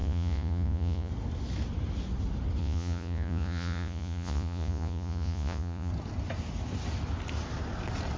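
Wind buffeting the microphone in a steady low rumble, with a few faint, sharp clicks scattered through it.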